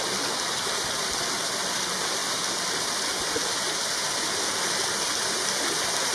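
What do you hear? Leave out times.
Small creek waterfall spilling over rock ledges into a pool: a steady rushing, splashing hiss that grows slowly louder.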